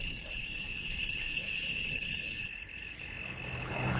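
Night insects calling: a steady high trill with a louder, higher chirping burst about once a second, three times, each stepping down in pitch partway through. A low drone swells in near the end.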